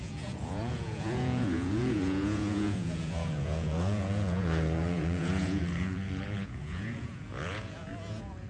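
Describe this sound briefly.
Motocross bikes racing.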